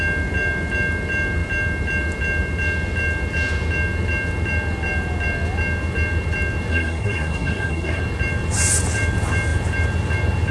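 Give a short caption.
An approaching diesel locomotive.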